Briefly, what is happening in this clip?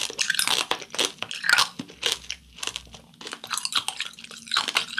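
The hard sugar shell of candied tangerine (tanghulu) crunching and crackling as it is bitten and chewed.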